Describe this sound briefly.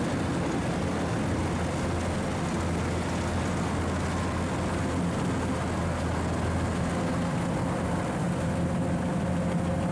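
Kubota rice combine harvester running steadily under load while cutting and threshing rice, its diesel engine and threshing machinery giving a constant loud hum.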